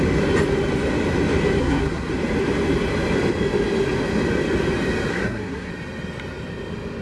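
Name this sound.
freight train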